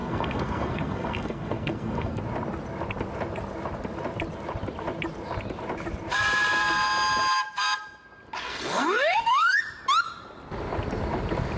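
Steam whistle on a 4-inch scale Burrell compound road locomotive blown several times: a steady blast of about a second, a short toot, a whistle that rises in pitch as the valve opens, and a last short toot.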